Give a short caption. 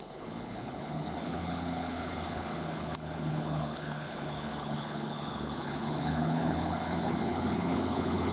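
South Western Railway Class 159 diesel multiple unit pulling away, its underfloor Cummins diesel engines working under power with a steady low drone.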